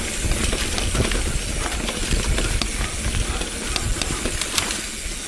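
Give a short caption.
Wind buffeting the microphone and a bicycle rolling over a rough trail, with frequent sharp clicks and rattles.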